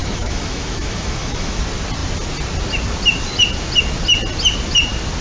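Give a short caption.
A bird calling: one short high note.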